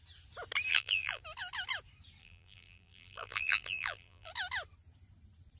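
Indian ringneck parakeet calling: two bursts of several quick, sharp calls, about three seconds apart.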